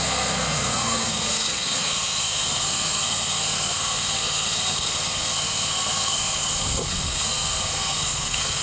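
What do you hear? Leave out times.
13 HP Honda single-cylinder engine of a band sawmill running continuously.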